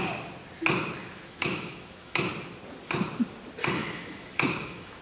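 A pen tapping on a table in a slow, steady beat, about eight sharp taps at roughly one every three-quarters of a second, each ringing briefly in the hall.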